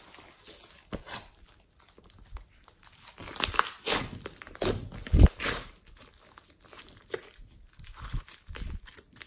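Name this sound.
slime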